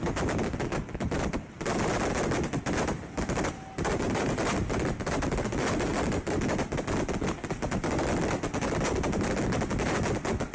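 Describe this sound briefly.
Aerial fireworks shells bursting in a dense, continuous barrage: rapid bangs so close together they run into one another, with only a few brief breaks. Very loud, near the limit of the recording.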